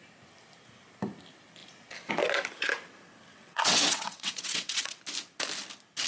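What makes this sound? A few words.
parchment paper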